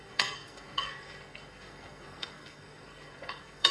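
Forks and a knife clinking on ceramic dinner plates while eating: a handful of light, ringing clinks, the loudest near the end.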